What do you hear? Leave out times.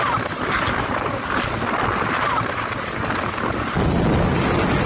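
A jet ski running at speed over choppy sea: wind rushing over the microphone and water spray hissing along the hull.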